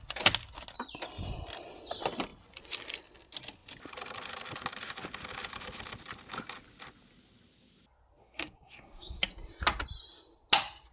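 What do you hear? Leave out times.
Ratchet wrench clicking in short runs as the battery's terminal clamps and hold-down are tightened, with metal clinks and knocks of the tool against the battery.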